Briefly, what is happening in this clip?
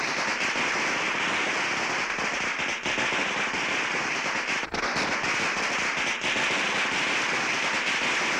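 A string of firecrackers going off in a dense, continuous crackle that keeps up throughout.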